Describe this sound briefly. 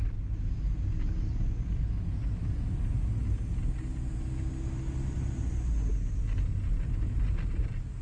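ND Mazda Roadster (MX-5) driving, with its engine and road noise making a steady low rumble, picked up by a camera mounted on the car.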